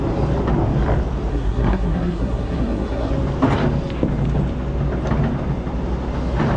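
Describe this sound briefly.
Kobelco hydraulic excavator's diesel engine running steadily under load while the steel bucket scrapes and knocks through sand, gravel and rocks.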